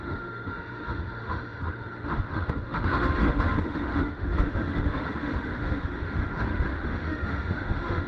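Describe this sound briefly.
Heavy-lift helicopter flying with a slung load.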